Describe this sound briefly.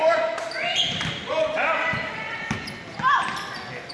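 Basketball being dribbled on a hardwood gym floor, a scatter of bounces, under continuous shouting and chatter from players and spectators in a large gym.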